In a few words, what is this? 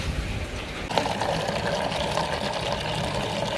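water splashing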